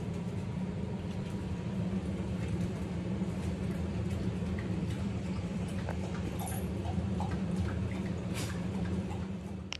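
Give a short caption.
Puppies playing and scuffling.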